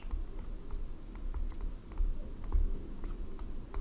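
A scatter of small, irregular clicks and taps from a stylus on a tablet while a word is handwritten, over a low background rumble.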